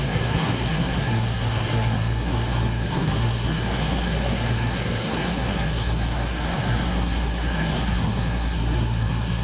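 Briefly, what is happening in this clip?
Two coupled Class 221 Super Voyager diesel-electric units pulling into a station platform at low speed: their underfloor diesel engines drone steadily under the rumble of wheels on rail.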